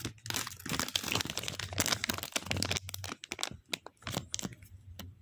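Foil trading-card pack wrapper crinkling as it is handled, with dense crackling for about three seconds that thins to scattered crackles.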